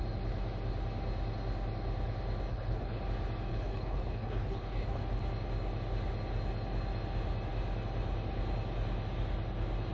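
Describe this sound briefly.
V/Line N class diesel-electric locomotive's engine idling with a steady, loud low drone and hum, its pitch unchanging throughout.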